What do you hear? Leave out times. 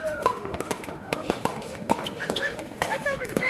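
Pickleball paddles hitting the hard plastic ball: many sharp pops scattered irregularly through the rallies, over people talking.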